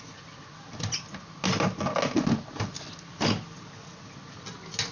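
Metal ladle knocking and scraping against an aluminium cooking pot during stirring. A quick cluster of clatters comes about one and a half seconds in, with single knocks before and after.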